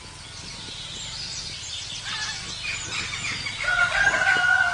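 A rooster crowing: one long drawn-out crow beginning near the end, after a few short bird chirps.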